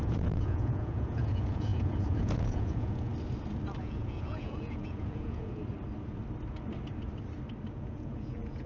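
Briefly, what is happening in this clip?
Car driving along a wet highway heard from inside the cabin: steady engine hum and tyre noise that slowly fades.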